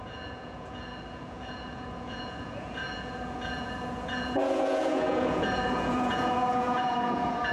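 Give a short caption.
GE diesel freight locomotives, an ET44AH leading a CW40-8, approaching and growing steadily louder.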